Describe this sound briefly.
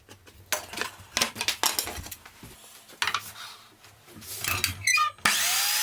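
Compact mitre saw cutting pine frame trim, its motor whining up to speed and winding down in falling glides, several times over.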